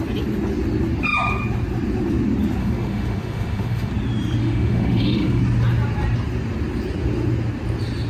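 Steady low outdoor rumble with a constant low hum underneath, and a brief sharp higher-pitched squeak about a second in.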